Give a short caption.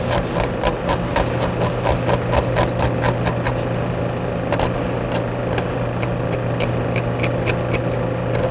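Scalpel blade scraping and picking corrosion off a corroded metal artifact.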